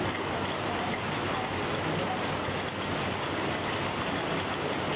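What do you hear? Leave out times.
Heavy rain falling on and pouring off corrugated roofing, a dense steady hiss that holds level throughout.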